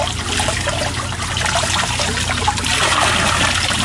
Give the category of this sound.
Sound effects > Natural elements and explosions